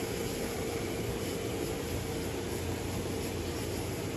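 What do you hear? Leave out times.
A motor running steadily, a constant-pitched hum that holds without a break.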